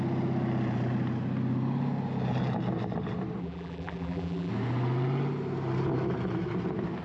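Dodge Challenger Scat Pack's 6.4-litre (392) HEMI V8 idling through a straight-piped exhaust, the revs swelling once and settling about four and a half seconds in.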